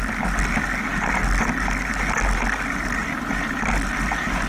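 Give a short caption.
Mountain bike riding fast down a dirt trail: wind buffeting the microphone, tyres rolling over dirt and leaves, and the bike rattling over bumps.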